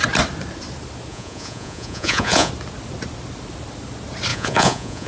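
Stiff paper flash cards being flipped over in a hand-held stack, a short swish and snap three times, about two seconds apart.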